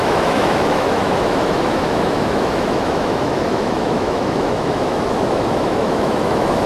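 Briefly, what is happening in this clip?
Gentle ocean surf.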